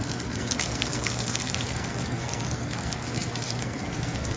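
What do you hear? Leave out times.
Moderate rain falling steadily, with many close drops striking separately, over a constant low hum.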